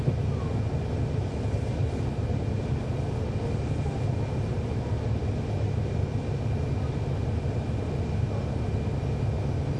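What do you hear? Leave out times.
Cummins ISL9 diesel engine of a NABI 40-SFW transit bus, heard from on board, running with a steady low drone.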